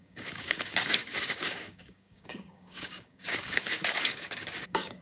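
Plastic flour bag crinkling and rustling as spoonfuls of flour are scooped out and tipped into a bowl, in three spells, followed by a couple of light taps near the end.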